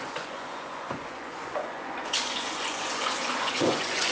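Kitchen tap turned on about two seconds in, water running and splashing into a stainless steel sink and over hands rinsing raw chicken in a glass bowl. A few light knocks before and during the running water.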